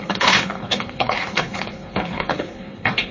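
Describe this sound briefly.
Small plastic Kinder Joy spinning tops clicking and clattering as they are handled and set down on a hard tabletop: irregular light clicks.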